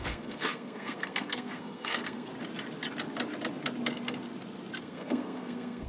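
Irregular metal clinks and clanks of a floor jack being moved into place and pumped up under the truck's front suspension.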